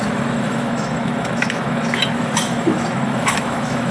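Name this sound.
metal tapping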